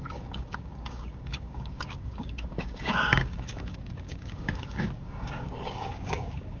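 Close-up eating sounds of sundae gukbap: chewing and slurping, with small clicks of chopsticks and a spoon against plastic bowls and a louder slurp about three seconds in.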